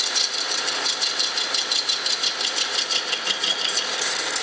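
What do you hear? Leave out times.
Metal lathe running under a cut, its carbide insert facing a brazed cast iron casting.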